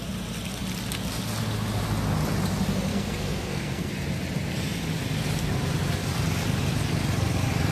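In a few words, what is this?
engine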